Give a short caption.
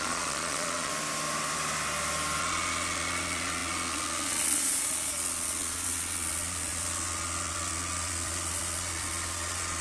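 A 22.5-ton Dynapac nine-wheel pneumatic tire roller running steadily as it rolls past over freshly recycled asphalt: its diesel engine drones with a constant low hum, along with tyre noise.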